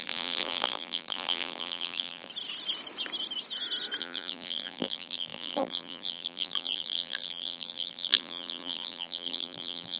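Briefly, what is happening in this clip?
A brood of young chicks peeping continuously in a dense high chatter.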